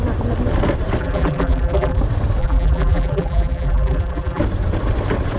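Motorcycle engine running while riding over a rough, rutted dirt track, with a low wind rumble on the microphone and scattered short knocks from the bumps.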